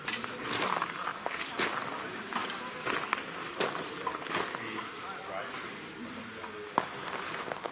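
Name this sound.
footsteps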